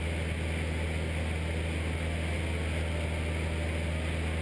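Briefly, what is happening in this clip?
Cessna 172's piston engine and propeller droning steadily at constant power, heard from inside the cockpit.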